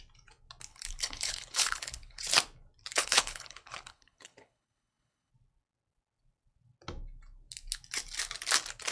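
Foil wrapper of a Panini Contenders football card pack being torn open and crinkled by hand. The rustling comes in two spells with a pause of about two seconds between them.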